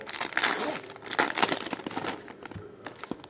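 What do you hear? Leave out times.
Foil trading-card packs of 2017 Upper Deck Goodwin Champions being torn open by hand, with the wrappers crinkling and rustling in irregular bursts.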